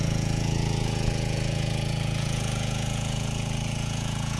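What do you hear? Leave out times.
Four-stroke engine of a GT Shakti wheel-type brush cutter running steadily at high speed while its spinning cutting head trims grass.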